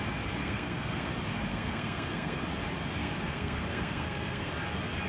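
Overhead bridge crane travelling along its runway: a steady low mechanical drone.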